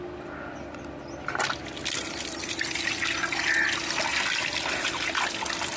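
Water from a newly installed solar-powered submersible pump pouring out of a narrow pipe outlet and splashing over a man's hands, starting about one and a half seconds in after a short knock. This is the first flow from the pump, showing that it is working.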